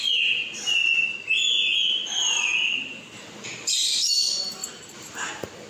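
Caged pet bird whistling: a run of short whistled notes that slide up and down, then a louder, harsher call about three and a half seconds in.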